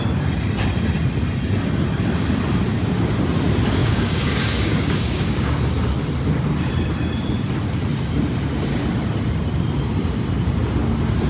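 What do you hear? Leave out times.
Freight train cars rolling past: a steady low rumble of wheels on rail, with brief high-pitched wheel squeals now and then.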